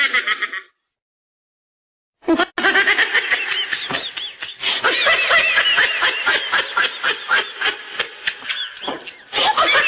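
High-pitched laughter, a quick run of repeated laughs. It cuts off about a second in, is silent for about a second and a half, then starts again and carries on.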